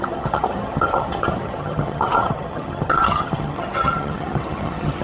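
A metal spoon clinking and scraping against a steel bowl and a metal cooking pot as ginger-garlic paste is scraped into the pot: several sharp clinks, a few with a short ring.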